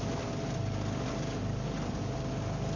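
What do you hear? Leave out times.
Small outboard motor of an aluminium jon boat running steadily at low speed.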